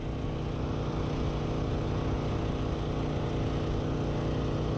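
A small engine running steadily, a constant even drone.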